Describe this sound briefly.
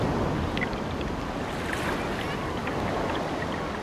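Ocean surf breaking and washing up a sandy beach, in slow swells that rise and fall.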